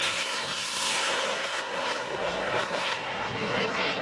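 Three-motor cluster of Aerotech H hobby rocket motors burning at liftoff: a loud, steady rushing roar whose tone sweeps as the rocket climbs away.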